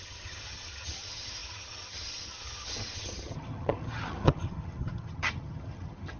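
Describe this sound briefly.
Angle grinder's abrasive disc briefly grinding out the crack channel in an old steel axe head.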